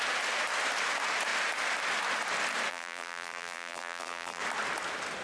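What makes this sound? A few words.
crowd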